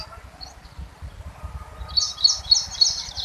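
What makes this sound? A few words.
bird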